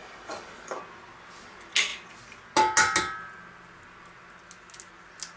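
Eggs knocked against a stand mixer's stainless steel bowl to crack them open: a few light taps, then a cluster of sharp knocks about three seconds in that set the metal ringing briefly, followed by soft ticks of shell.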